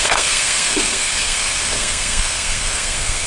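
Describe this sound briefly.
Compressed air hissing out of a Pierce fire engine's rear air suspension as the air dump lowers the rear end of the truck: a steady hiss that slowly eases off.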